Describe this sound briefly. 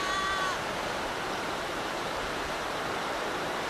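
Steady rush of river water pouring over a low weir.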